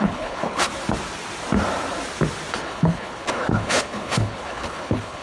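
Footsteps on the treads of an outdoor staircase: about ten knocking steps at a walking pace.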